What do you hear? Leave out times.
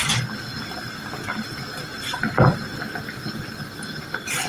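Herbal drink of lemon, parsley, garlic and ginger boiling in a pot while a wooden spatula stirs it, with a faint steady bubbling and a few sharp knocks of the spatula against the pot.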